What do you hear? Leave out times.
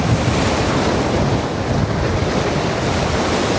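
Storm waves breaking and washing against a concrete bank, with strong wind buffeting the microphone throughout.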